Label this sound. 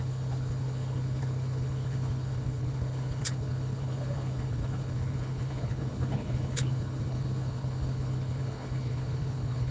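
caulking gun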